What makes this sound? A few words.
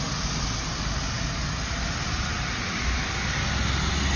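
truck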